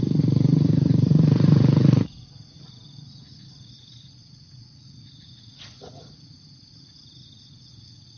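A loud, low rumbling noise that cuts off abruptly about two seconds in, leaving faint, steady, high-pitched insect buzzing with a couple of soft clicks.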